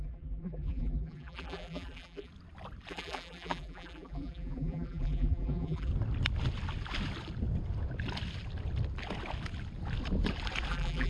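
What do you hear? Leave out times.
Strong wind buffeting the microphone, with irregular water splashing as a hooked redfish thrashes at the surface beside the boat.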